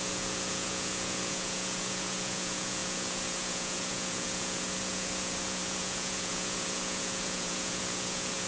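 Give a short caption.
Steady electrical mains hum with a constant hiss over it, unchanging throughout, in place of the programme sound: the audio of the videotaped broadcast has dropped out.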